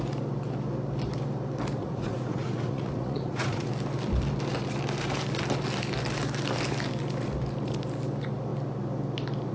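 Clear zip-top plastic bag crinkling as it is handled, busiest in the middle, over a steady low hum.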